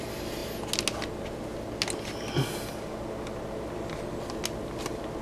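Hands handling an Intel stock CPU cooler and its fan cable on a motherboard: a few soft scattered clicks and one brief hiss, over a steady low hum.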